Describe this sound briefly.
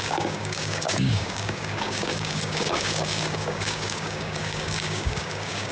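Plastic bubble wrap rustling and crinkling as it is handled and unwrapped by hand.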